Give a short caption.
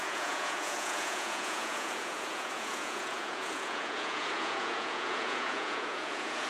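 A pack of dirt-track sport modified race cars running laps, their V8 engines revving up and down in a continuous loud din.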